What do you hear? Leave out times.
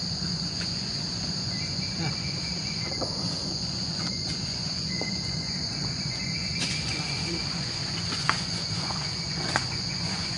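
Steady high-pitched drone of insects, with a low steady hum underneath and a few faint clicks.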